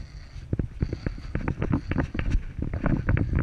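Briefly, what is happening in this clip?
Miniature poodle puppy playing tug of war with a rope toy on stone paving.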